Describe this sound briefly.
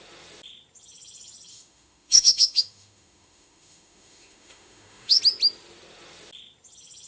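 Siri-siri songbird singing.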